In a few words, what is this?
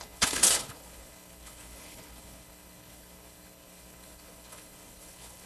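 plastic bag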